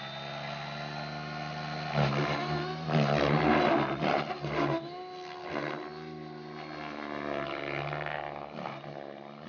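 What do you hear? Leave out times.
JR Propo Forza 700 electric RC helicopter spooling up.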